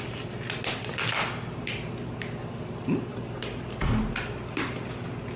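A paper-and-foil chocolate bar wrapper being handled and pieces of a candy-cane dark chocolate bar broken off: scattered short crinkles and snaps, with a soft thump about four seconds in.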